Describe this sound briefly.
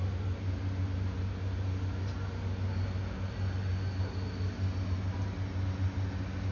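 A motor running steadily, giving a constant low hum that does not change in pitch.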